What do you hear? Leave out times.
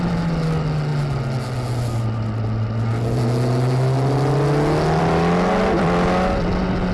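Sport motorcycle engine heard from onboard at racing speed, with rushing wind noise.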